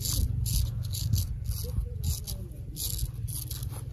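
Straight razor scraping stubble off the jaw and neck in short, quick strokes, about two or three a second.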